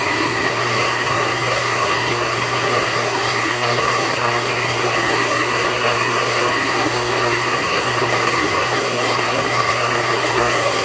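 1990 Pacific Tri-Arco 35-6 hydra-mechanical press brake running at idle, its drive giving a steady hum with no stroke of the ram.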